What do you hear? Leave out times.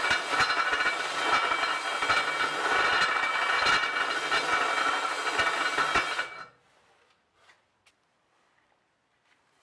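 Cordless drill running, cutting into the cast-aluminium intake manifold to enlarge the oil fill tube hole to an interference fit: a steady motor whine under rapid clicking.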